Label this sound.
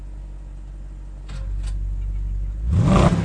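car exhaust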